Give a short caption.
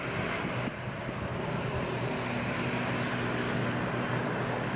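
Boeing 747-400F freighter's four jet engines at takeoff thrust during the takeoff roll.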